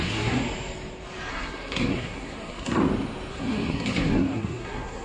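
Rich­peace large automatic sewing machine's clamp frame shifting along its table rails: several irregular rumbles and clunks over a steady machine hum.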